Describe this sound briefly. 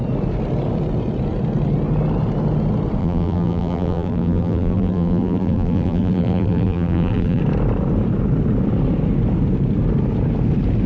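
Engines of many vehicles in a convoy circling far off, blending into one steady low rumble, with faint engine whines rising and falling over it. The rumble grows slowly louder.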